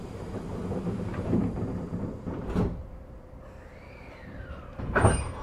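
Sliding passenger doors of an E127-series electric train closing before departure: a couple of knocks about one and a half and two and a half seconds in, then a loud thud near the end as the doors shut.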